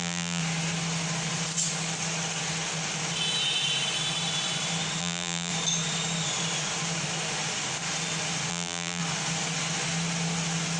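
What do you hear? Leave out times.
Steady hum and hiss of a kitchen fan running, with a few light knocks of a spoon against a steel pan.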